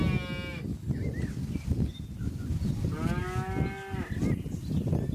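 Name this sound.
livestock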